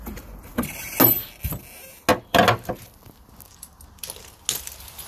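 A few sharp metallic clicks and clinks, like keys or small metal parts being handled, with the loudest a little under one and a half seconds in.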